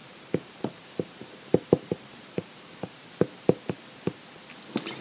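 Stylus tapping and clicking on an iPad's glass screen during handwriting: a run of faint, short taps, about two or three a second, with a brief soft hiss near the end.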